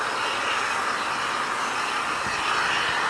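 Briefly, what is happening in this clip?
Jet engines of an Airbus A321neo rolling down the runway after landing.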